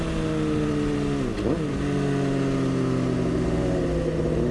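Motorcycle engine running under way with wind rushing past. The engine note eases down, dips sharply and picks back up about one and a half seconds in, as at a gear change, then holds steady.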